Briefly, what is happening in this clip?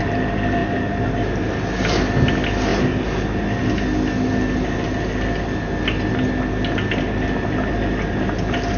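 Breaded chicken breast shallow-frying in hot oil in a wok: a steady sizzle over a constant background hum.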